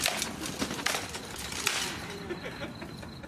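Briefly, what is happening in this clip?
Sharp knocks of rattan swords striking shields and armour in armoured combat.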